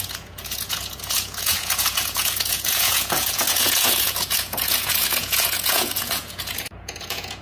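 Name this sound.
plastic bag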